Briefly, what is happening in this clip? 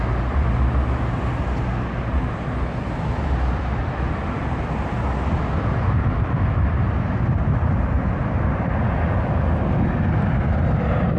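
Twin-engine jet airliners on final approach passing low overhead, a steady jet rush that builds as each comes closer.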